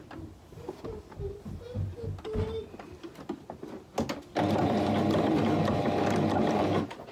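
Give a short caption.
A run of clicks and small handling sounds.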